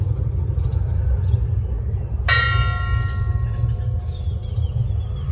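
A church bell struck once about two and a half seconds in, ringing on and fading over a few seconds, over a steady low rumble.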